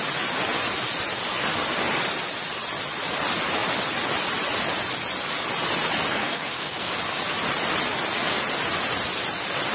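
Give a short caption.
Yokiji 120 paint sprayer's gun spraying paint onto a wall.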